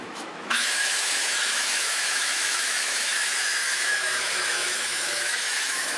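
Abrasive chop saw's cutoff wheel cutting through a forged steel canister clamped in a vise: a steady hiss with a faint whine that starts abruptly just under a second in.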